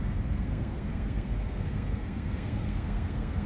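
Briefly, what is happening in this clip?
Steady low rumble of outdoor street ambience with road traffic.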